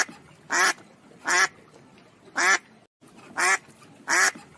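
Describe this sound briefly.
Duck quacking: short quacks, often in pairs, repeated steadily throughout.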